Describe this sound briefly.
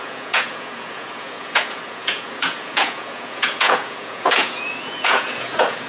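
Air hockey puck and mallets clacking in a fast rally: a dozen or more sharp, irregular clacks as the puck is struck and bounces off the table's rails.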